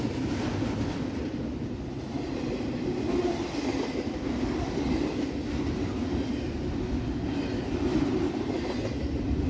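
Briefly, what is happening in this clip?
Double-stack intermodal freight train rolling close past: the steady rumble of the loaded well cars with the clacking of their wheels on the track.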